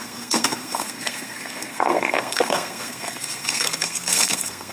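Light handling sounds from a small plastic case and paper: a few sharp clicks and a brief rustle about two seconds in.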